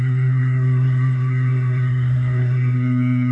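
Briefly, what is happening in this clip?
GWS Slow Stick model plane's electric motor and propeller running at a steady, even drone, with air rushing over the onboard camera's microphone.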